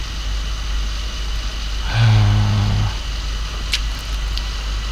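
Computer keyboard keystrokes: a single key click at the start and another near the end, with a man's low closed-mouth 'hmm' lasting about a second between them, over a steady electrical hum.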